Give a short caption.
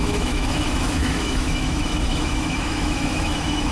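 Strong wind blowing over open grassland as a deep, continuous rumble, with a steady low hum underneath.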